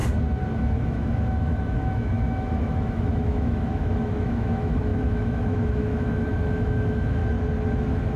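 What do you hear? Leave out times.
Bombardier Traxx class 186 electric locomotive hauling a freight train at speed, heard from the cab: steady running noise of wheels on rail and traction drive, with faint steady tones over it and a few brief clicks.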